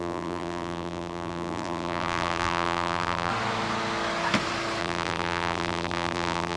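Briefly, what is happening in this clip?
Steady drone of a walk-behind lawn mower engine, with several sharp knocks of a tennis ball struck by a racket or bouncing on concrete.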